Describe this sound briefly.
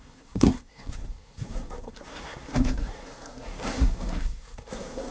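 Cardboard shipping case being opened by hand: packing tape torn and the flaps scraped and rustled, in irregular bursts.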